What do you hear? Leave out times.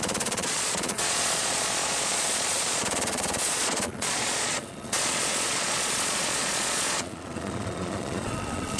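Helicopter door guns firing many long bursts, chiefly a GAU-17/A electric minigun whose rate of fire blends each burst into one continuous ripping buzz. Between bursts a UH-1Y Venom helicopter's steady turbine whine and rotor noise come through.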